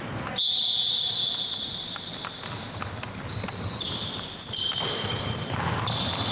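Players' sports shoes squeaking on a hall floor in long high-pitched squeals, one after another and overlapping, with a loud one starting about half a second in, and a ball bouncing in sharp knocks in between.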